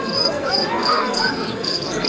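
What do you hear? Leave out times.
Crickets chirping in a steady, rapid high-pitched pulse.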